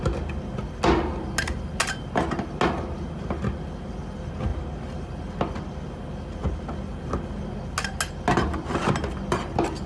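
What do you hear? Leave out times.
Two metal spatulas chopping a chocolate bar with almonds on a frozen steel rolled-ice-cream pan.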